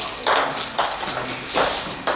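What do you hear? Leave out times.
Table tennis ball clicking off rackets and the table in quick rallies.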